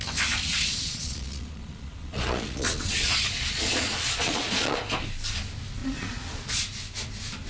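Large sheets of drawing paper sliding and rustling against each other as they are leafed through by hand, in two long swishes, the second longer, then a few light taps.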